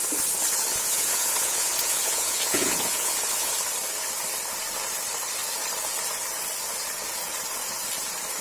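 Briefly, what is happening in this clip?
A slotted steel ladle knocks and scrapes against a steel kadai while stirring food frying in oil, in separate sharp clicks.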